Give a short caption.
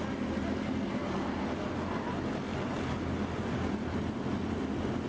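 Engines of several small stock cars racing laps around an indoor arena oval: a continuous loud engine drone whose pitch rises and falls as the cars accelerate and pass.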